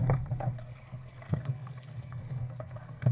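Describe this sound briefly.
Water rushing and slapping against the hull of a Thistle sailing dinghy under sail.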